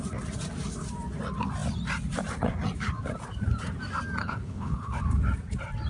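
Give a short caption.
Golden retriever whining in long rising and falling whines while its paws scrape and scatter dirt as it digs, with many short scratching clicks, over a steady low rumble.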